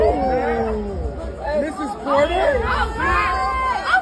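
Several people talking over one another in excited chatter, with high voices rising and falling in pitch, over a low rumble.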